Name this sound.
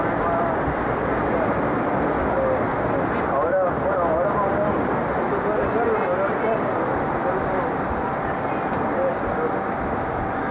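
street traffic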